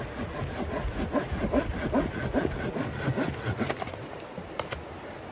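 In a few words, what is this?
hand saw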